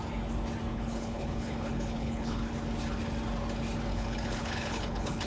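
Cabin running noise of an SMRT C651 metro train: a steady rumble from the wheels and track, with a constant hum that sets in about the start.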